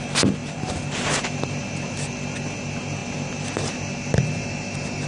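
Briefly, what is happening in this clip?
Steady low hum with several sharp clicks and knocks.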